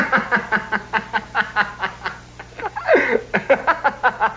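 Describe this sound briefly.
Boys laughing in two bouts of quick, rhythmic ha-ha pulses.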